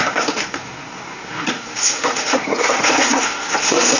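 A blade cutting and prying through thermocol (expanded polystyrene) foam: squeaky, scratchy crackles and clicks, louder about two seconds in and again near the end.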